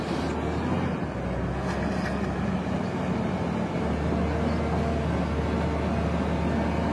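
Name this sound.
wheel loader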